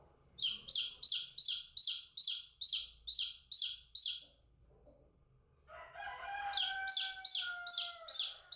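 A newly hatched domestic chick peeping loudly in two runs of quick, high, downward-sweeping chirps, about three a second, with a short pause between the runs. This is the repeated call a chick gives when it is on its own. A lower, drawn-out call that falls slightly in pitch sounds under the start of the second run.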